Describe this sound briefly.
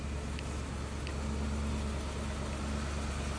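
Dodge 318 V8 engine idling steadily, a low even hum.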